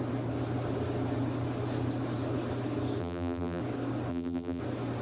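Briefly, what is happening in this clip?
Steady hum of an electric shoe-repair workshop machine running, with a few faint taps from hand work.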